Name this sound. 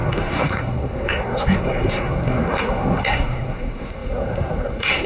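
room tone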